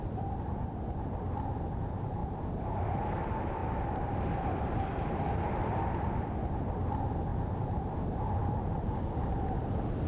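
Storm wind blowing hard: a loud, steady rush with a deep rumble underneath, growing a little louder about three seconds in.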